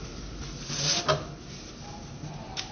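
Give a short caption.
Hands handling cables and fittings under a wash basin: scattered small clicks and rubbing.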